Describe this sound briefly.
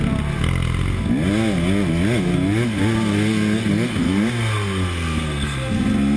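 KTM 250 XC two-stroke dirt bike engine. The engine note rises and falls again and again as the throttle is blipped on and off at low speed.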